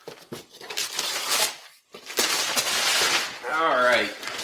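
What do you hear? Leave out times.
Christmas wrapping paper being ripped and crumpled off a large cardboard box, in a series of loud, noisy rips and rustles.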